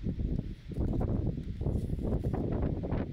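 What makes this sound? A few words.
wind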